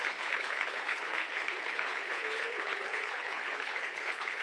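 Theatre audience applauding, steady clapping of many hands.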